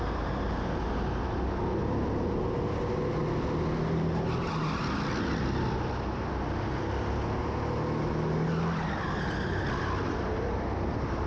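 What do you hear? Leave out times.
Go-kart engine running at racing speed, its pitch rising and falling as it brakes and accelerates. Short tyre squeals come through corners several times.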